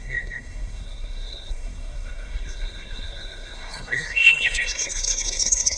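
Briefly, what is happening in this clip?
Wild birds calling over a thin, steady high tone.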